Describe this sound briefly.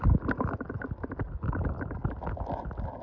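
Underwater sound from a phone's microphone submerged in shallow lake water: muffled gurgling and bubbling with many small knocks of water against the phone, the high end dulled. It starts suddenly as the phone goes under.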